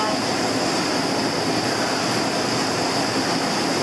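Shop space heater running with a steady, even rushing noise and a high hiss.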